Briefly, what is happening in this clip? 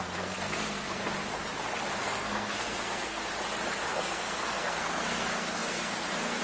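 Truck engine pulling at low speed up a rocky off-road trail, heard from inside the cab, under a steady rushing noise.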